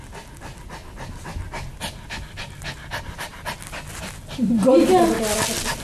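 Pet dog panting fast with its mouth open, a quick, even rhythm of short breaths. About four and a half seconds in, a louder voice with a rising and falling pitch cuts in over it.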